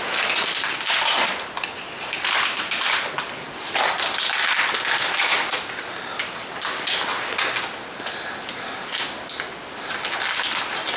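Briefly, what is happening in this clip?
Irregular crinkling and rustling as a small child's hand rummages in a hoodie pocket and pulls things out of it, in quick uneven bursts throughout.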